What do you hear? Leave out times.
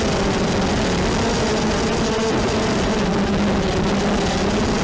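Electric motors and propellers of a 250-size FPV racing quadcopter, recorded by its onboard camera: a loud, steady buzz whose pitch shifts slightly as the throttle changes, heavy and distorted from being so close to the microphone.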